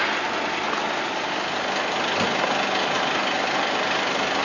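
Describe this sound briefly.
Scania P280 fire engine's diesel engine running over a steady broad hiss of street noise.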